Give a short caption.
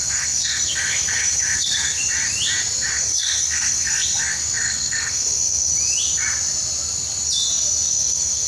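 Pine forest ambience: a continuous high-pitched insect drone, with short rising bird chirps scattered throughout.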